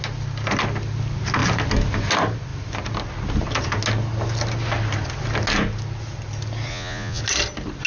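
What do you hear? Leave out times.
Keys jangling and a key being worked in a door's deadbolt and knob lock.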